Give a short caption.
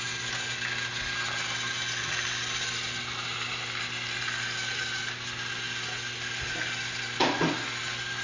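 Small geared electric motors of battery-powered toy trains whirring steadily as the trains run on plastic track.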